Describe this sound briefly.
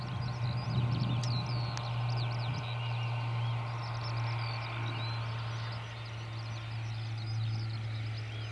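Class 47 diesel locomotive's Sulzer twelve-cylinder engine running with a steady low drone that slowly fades, while small birds chirp and twitter throughout.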